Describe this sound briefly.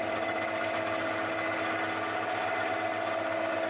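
Aldi Ferrex 10-inch bandsaw running steadily.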